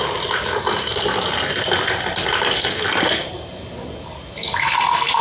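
Coffee poured from a thermos flask into a mug, a faint steady splashing stream. It stops for about a second past the middle, then pouring into a second mug starts.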